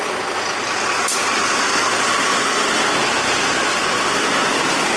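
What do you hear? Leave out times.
Bus and road traffic noise at a reopened level crossing, the bus engine running as it pulls away.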